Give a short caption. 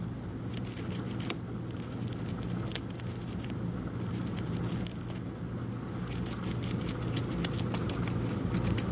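A hamster chewing peanut pieces close to the microphone: irregular small crunches and crackling clicks, coming in clusters.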